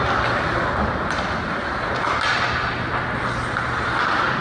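Ice rink noise during a youth hockey game: a steady wash of arena sound and a low hum, with several short sharp clacks of sticks and puck spread through it.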